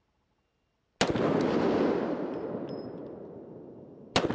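Two shots from a Detonics Pocket 9, a compact straight-blowback 9mm pistol: the first about a second in, the second about three seconds later. Each shot trails off in a long echo.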